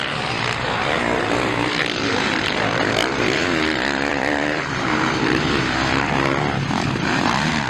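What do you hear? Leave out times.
Motocross bike engines revving hard, their pitch rising and falling over and over as the riders accelerate and back off around the track.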